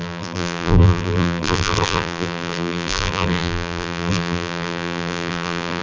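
A sharp knock, then two short bursts of clattering, from a folding camp table with metal legs being set up and handled.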